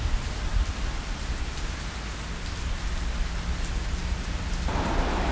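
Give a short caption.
Steady rain hiss over a low rumble.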